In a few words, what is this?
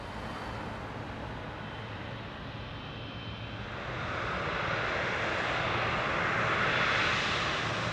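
jet airliner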